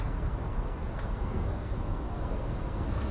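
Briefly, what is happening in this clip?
City traffic and road noise heard from a moving car: a steady rumble of engines and tyres on the street.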